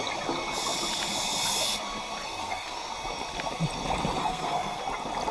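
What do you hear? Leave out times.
Scuba diver breathing through a regulator underwater.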